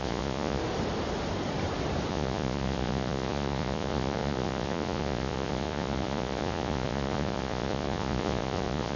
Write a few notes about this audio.
Stream of sound, Cicadas sound, Hot weather, Zoom H2n MS+XY